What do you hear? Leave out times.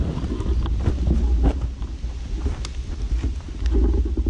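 Wind rumbling on the rifle-mounted camera's microphone.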